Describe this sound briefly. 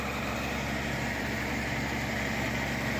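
Shantui SD16 crawler bulldozer's diesel engine running steadily as the dozer pushes soil and brush, with a constant low drone.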